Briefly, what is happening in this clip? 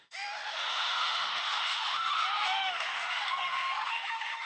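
A man laughing quietly.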